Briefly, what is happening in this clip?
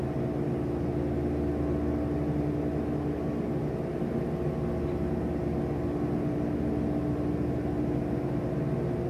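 Steady mechanical hum with several held tones over a low drone, unchanging throughout.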